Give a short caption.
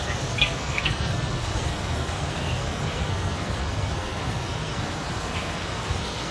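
Open-air savanna ambience.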